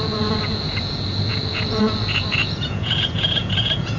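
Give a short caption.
Pond-side wildlife.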